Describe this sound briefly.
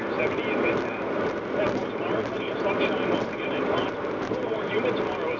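AM news-radio broadcast audio with a sharp upper cut-off, carrying a steady, indistinct hash of sound with no clear words.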